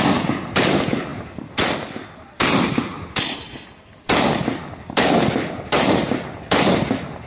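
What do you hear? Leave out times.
Mascoli, small black-powder charges set in a row on the ground, firing one after another as the fuse burns along the line.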